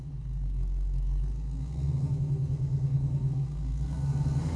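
Intro soundtrack: a deep, rumbling, engine-like drone with a fast flutter, starting abruptly and getting louder about two seconds in.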